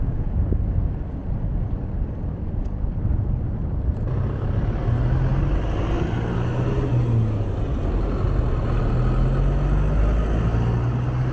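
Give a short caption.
Road traffic on a multi-lane city street.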